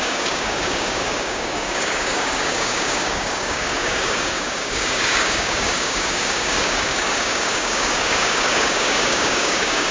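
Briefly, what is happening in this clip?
Sea waves breaking and washing up a sandy, shingly beach: a steady surf noise.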